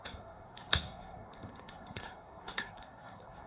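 Light, irregular clicks and taps from hands working wires and a small screwdriver inside an open plastic crane pendant push-button controller, with one sharper click about half a second in.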